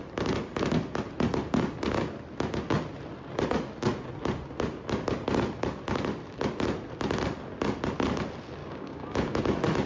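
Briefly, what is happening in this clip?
Aerial fireworks display: a dense, continuous run of crackling and popping bangs from bursting shells.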